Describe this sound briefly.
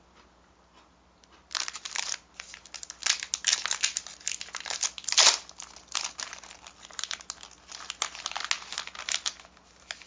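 Plastic wrappers of Glico Bisco biscuit packets crinkling and tearing as they are opened and handled. The noise comes in crackly bursts.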